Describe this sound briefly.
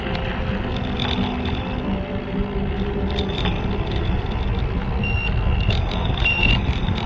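Wind rumbling steadily on the microphone of a moving action camera, with tyres rolling on wet tarmac at riding pace.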